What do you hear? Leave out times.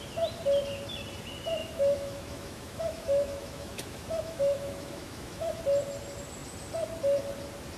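Common cuckoo calling its two-note "cu-ckoo".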